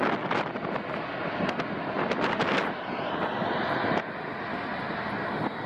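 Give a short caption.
Airbus A330's twin jet engines at takeoff power during the takeoff roll.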